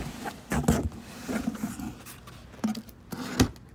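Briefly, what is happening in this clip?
Cardboard shipping box being opened: scissors working at the packing tape and the cardboard flaps pulled back, with scraping and rustling and several sharp clicks.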